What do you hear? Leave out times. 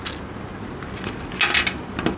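Plastic pieces of a magnetic Meilong 4x4 speedcube clicking and clacking as they are pushed into place in the partly built cube.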